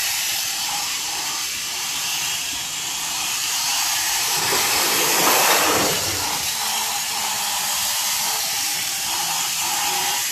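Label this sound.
RC car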